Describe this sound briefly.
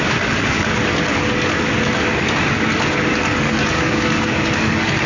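Sawmill machinery running steadily, a continuous mechanical drone with a faint low hum through it.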